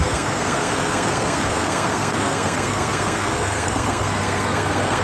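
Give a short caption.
Heavy rain falling steadily.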